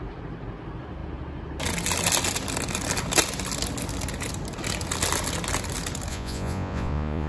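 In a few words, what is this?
plastic bag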